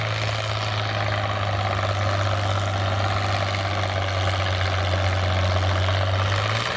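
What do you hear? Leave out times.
Diesel engines of farm pulling tractors running at a steady speed.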